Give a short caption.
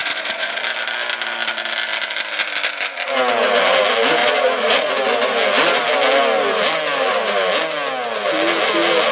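Drag-racing ATV engines revving hard at the starting line.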